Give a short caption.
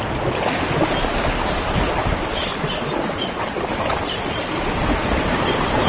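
Sea waves washing against the shore rocks.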